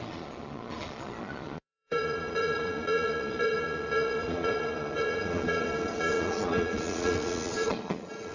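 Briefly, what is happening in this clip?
Odakyu Line train running through a level crossing, its wheels clattering over the rail joints, while the crossing's warning bell keeps ringing.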